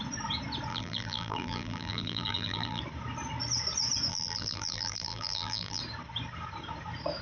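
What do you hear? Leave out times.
Small songbirds chirping and trilling in the background.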